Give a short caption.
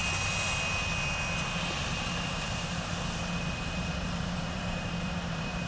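Twin Rolls-Royce AE 3007 turbofans of an Embraer EMB-135LR regional jet at taxi power: a steady high whine over a constant rush of jet noise.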